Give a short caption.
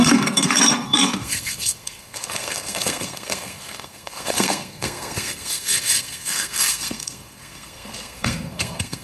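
Hands-on massage sounds: a string of sharp, irregular clicks and snaps.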